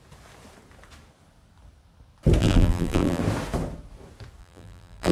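A door banging twice: a loud thud with a rattling tail about two seconds in, and a second, sharper bang near the end.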